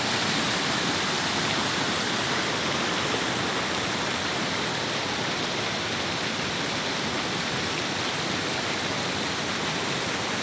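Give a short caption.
Cascading waterfalls and rapids rushing over rock slabs: a steady, even roar of falling water that does not change.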